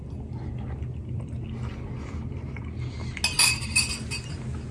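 A metal spoon clinking a few times against a glass bowl about three and a half seconds in, as gel cubes are scooped out.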